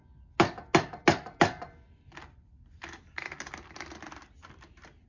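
Four quick blows from a Snap-on rubber dead-blow mallet on a cordless impact driver whose broken bit is clamped in a steel vise, about a third of a second apart, struck to knock the jammed bit out of the chuck. One fainter knock follows, then a couple of seconds of rattling and scraping as the driver is shifted against the vise, and a few clicks near the end.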